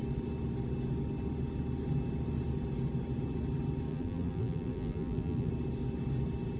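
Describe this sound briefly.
Steady low hum of a running machine or room noise.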